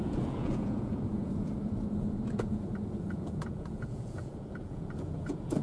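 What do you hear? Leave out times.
Car running along the road, heard from inside the cabin: a steady low engine and road hum.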